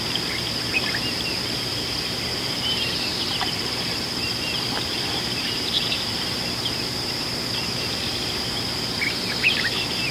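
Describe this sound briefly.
Bush ambience.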